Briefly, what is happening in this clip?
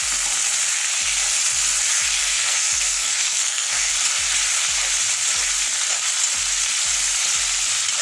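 Raw chicken pieces, just added, sizzling steadily in hot oil in a karahi while a steel ladle stirs them.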